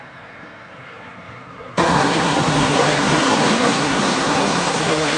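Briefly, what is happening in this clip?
DJI Inspire 1 Pro quadcopter hovering close by.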